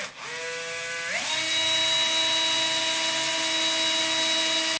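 Cordless drill drilling into a wall: after a couple of short blips the motor runs at a lower speed, steps up to full speed about a second in, runs steadily, and stops suddenly near the end.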